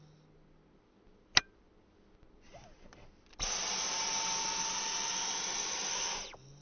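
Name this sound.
vacuum cleaner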